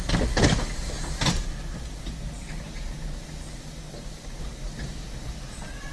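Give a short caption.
Rail-guided bobsled car running down a steel-rail track.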